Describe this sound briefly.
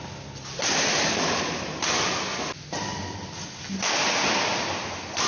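Badminton rackets striking the shuttlecock in a fast rally, four sharp hits that echo in a hard-walled hall, the last a jump smash.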